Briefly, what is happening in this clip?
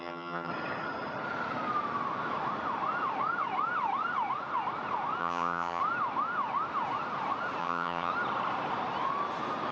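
Emergency vehicle siren over steady city noise.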